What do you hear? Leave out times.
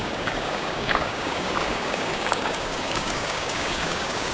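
Steady rush of river current with wind on the microphone, and a few brief splashes.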